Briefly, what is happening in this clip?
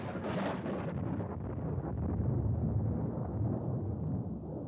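A thunderclap.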